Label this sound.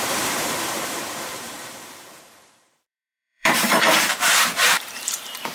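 wood stove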